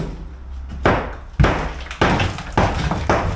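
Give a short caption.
Crumbly old brickwork being taken down by hand: loose bricks pulled off a pier and dropped, a run of knocks, scrapes and clattering brick and mortar rubble.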